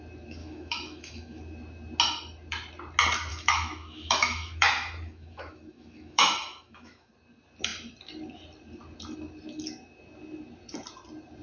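A metal spoon scraping and clinking against a plate of food in short, irregular strokes, busiest in the first half. A low steady hum underneath stops about halfway through.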